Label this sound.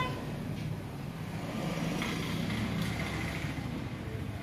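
horn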